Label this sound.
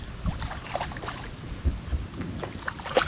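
wind noise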